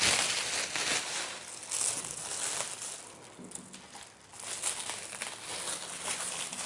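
Black plastic bag wrapping rustling and crinkling as it is pulled off a plant stand by hand, with a short lull about halfway through.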